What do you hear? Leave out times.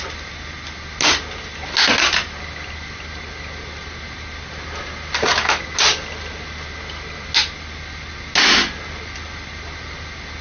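A series of sharp metallic clicks and clacks, about a dozen spread unevenly, from handling a Weihrauch HW99 break-barrel air rifle: the barrel being broken open and snapped shut, a pellet loaded, and the gun shouldered.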